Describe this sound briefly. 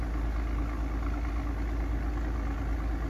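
Heavy truck's diesel engine running steadily while the truck drives along the highway, heard from inside the cab with a constant deep rumble of engine and road noise.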